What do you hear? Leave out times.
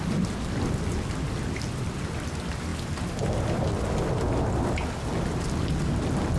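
Steady rain falling, with thunder rolling in several long swells of low rumble.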